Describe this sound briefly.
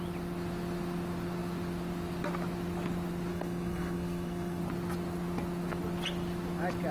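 Tennis balls struck by a racket and bouncing on a hard court.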